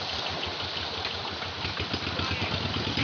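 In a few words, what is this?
fish splashing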